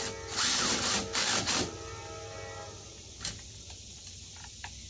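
Cordless power wrench running in two short bursts, a motor whine under loud rattling noise, snugging down a lock nut on the car's front suspension; a few light clicks follow.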